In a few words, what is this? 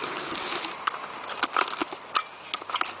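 bicycle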